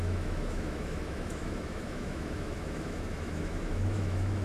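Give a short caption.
Scania DC9 230 hp diesel engine of a Scania K230IB coach running on the move.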